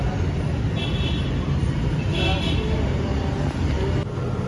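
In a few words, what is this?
engine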